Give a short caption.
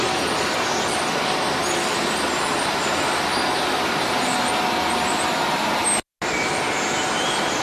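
Trolleybuses running along a city street, a steady vehicle and traffic noise.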